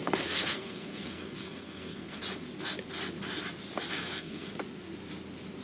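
Hand writing on paper, a run of irregular short scratchy strokes.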